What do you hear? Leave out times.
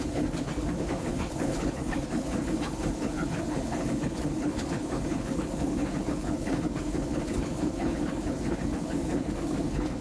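4-4-0 steam locomotive "C.K. Holliday" under way, heard from inside its cab: a steady, loud running noise of steam and wheels on the track.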